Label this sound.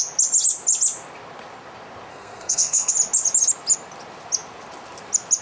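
coati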